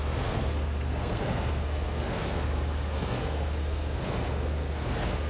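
Boat engine running with a steady low drone, under an even hiss of wind on the microphone and water rushing past the hull.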